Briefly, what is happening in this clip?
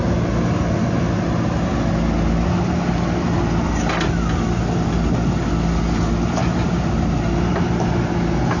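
Diesel engine of a JCB 3DX backhoe loader running steadily under load as the backhoe arm digs and swings a bucket of soil, with a few sharp knocks scattered through.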